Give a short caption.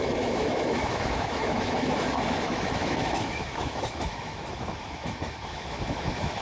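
Passenger train rolling on the rails at night with a steady low rumble of wheels on track.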